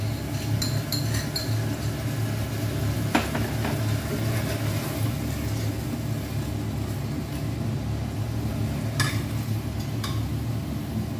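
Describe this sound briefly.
A spatula stirring food in a stainless-steel saucepan, with a few sharp clinks of metal on metal, over a steady low hum.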